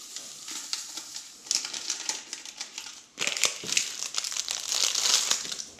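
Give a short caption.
Packaging being handled.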